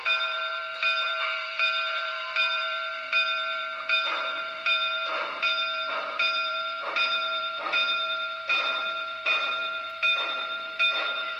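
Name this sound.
model steam locomotive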